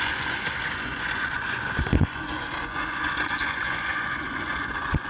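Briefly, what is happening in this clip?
Small battery-powered toy train motor whirring steadily as the engines run around a plastic track.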